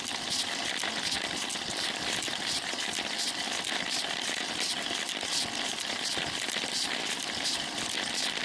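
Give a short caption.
Wind noise and road rattle on a moving bicycle's Cycliq camera microphone: a steady rush with dense crackling from the camera housing vibrating. It runs on with no break.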